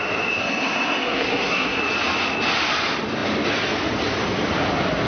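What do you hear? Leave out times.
CPR freight train of container cars rolling past close by: a steady rattle and rumble of wheels on rail.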